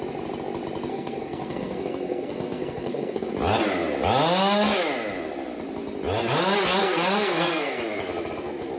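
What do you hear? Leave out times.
Chainsaw engine running at idle and revved up several times in short bursts, each a quick rise and fall in pitch, some in quick pairs.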